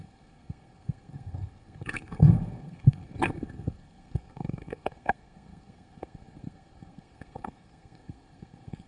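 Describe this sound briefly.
Muffled underwater knocks, sharp clicks and rushing water as a speared Atlantic bonito is hauled in on the shooting line and grabbed.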